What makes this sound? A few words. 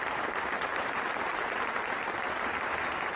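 audience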